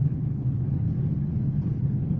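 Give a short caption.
Steady cabin noise inside a Boeing 787-9 climbing out after takeoff: its General Electric GEnx engines and the airflow past the fuselage make an even, low rumble.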